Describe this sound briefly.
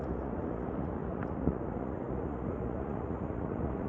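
Steady rushing noise of ocean surf and wind on the microphone.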